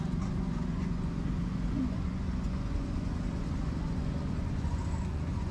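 Busy street-market ambience: a steady low hum of motor traffic with people talking in the background.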